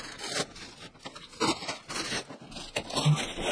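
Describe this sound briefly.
Cellophane wrap being peeled and torn off a wood slat wall panel: irregular crinkling and tearing, with a few sharp clicks.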